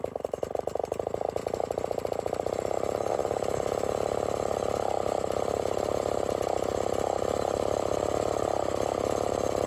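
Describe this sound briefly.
Vintage Lombard 68cc chainsaw's two-stroke engine idling unattended.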